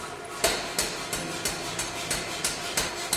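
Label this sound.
power hammer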